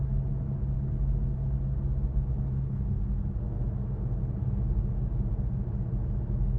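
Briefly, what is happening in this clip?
Steady road noise inside a car's cabin cruising at highway speed, about 60–65 mph: a constant low drone.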